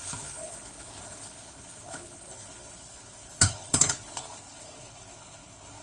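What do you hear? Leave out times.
Longanisa sausages sizzling in hot oil in a nonstick frying pan, with a few light knocks of a utensil against the pan.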